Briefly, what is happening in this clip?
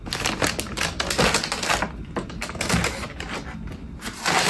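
Irregular small clicks and taps.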